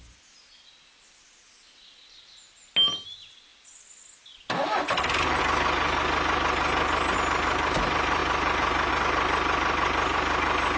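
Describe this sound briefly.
Tractor engine running steadily.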